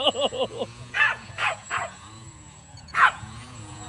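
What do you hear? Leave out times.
A dog barking.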